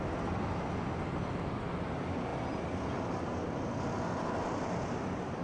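Steady city traffic noise, a continuous hum with no distinct events.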